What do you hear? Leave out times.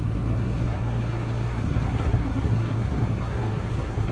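Off-road vehicle engine running at low, fairly steady revs on a dirt trail descent, with a constant low hum.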